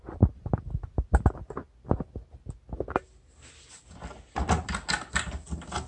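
Irregular clicking and tapping of hands handling small plastic parts: a plastic cable gland nut being threaded on at a plastic waterproof box. The clicks come thicker in the last few seconds.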